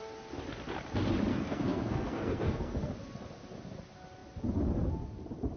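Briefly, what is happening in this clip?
Steady rain with two long rolls of thunder.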